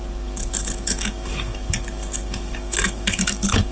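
Small scissors snipping through paper in quick runs of short, crisp cuts, starting about half a second in and loudest just before the end.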